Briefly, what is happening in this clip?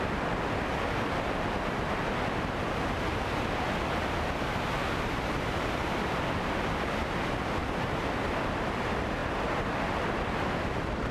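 Steady, loud airflow rush over the onboard camera's microphone of a Skywalker FPV model plane in flight.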